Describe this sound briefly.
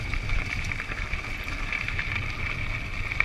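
Mountain bike rolling down rocky singletrack: tyres crunching over gravel and the bike rattling on frequent bumps, under rumbling wind on the microphone and a steady high buzz.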